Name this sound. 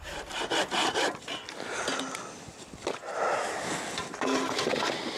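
wood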